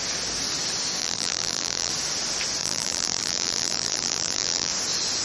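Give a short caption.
Steady chorus of summer insects in a forest, a continuous high buzz over a low, even hiss.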